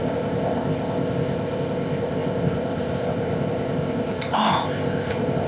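A woman's short gasping groan with a quickly falling pitch about four and a half seconds in, a reaction to the potent taste of the bowel-prep drink, over a steady low hum.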